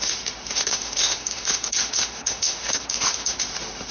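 A chihuahua rummaging nose-first through a paper gift bag, the paper, cards and small boxes inside rustling and crinkling in a quick, irregular run of short crackles.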